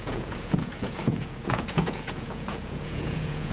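Irregular soft knocks and shuffling noises over the steady hiss of an old film soundtrack.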